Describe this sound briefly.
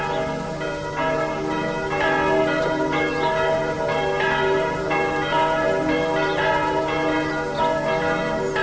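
Bells pealing, struck over and over in quick succession so that their tones ring on and overlap.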